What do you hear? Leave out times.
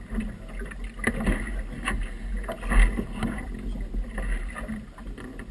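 Water slapping irregularly against a small boat's hull, with wind rumbling on the microphone.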